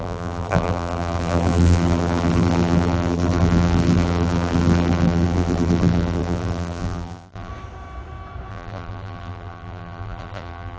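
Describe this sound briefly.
Kintetsu electric trains running through a station, with wheels rumbling and clacking over the rail and a steady motor whine.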